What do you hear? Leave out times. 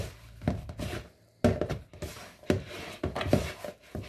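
Soft, slightly sticky yeast dough being kneaded by hand in a stainless steel bowl.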